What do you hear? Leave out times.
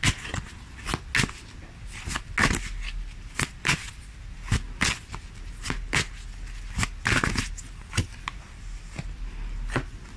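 Tarot deck being shuffled by hand.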